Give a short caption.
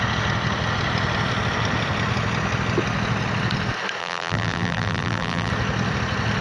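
A 6x6 ATV engine idling steadily.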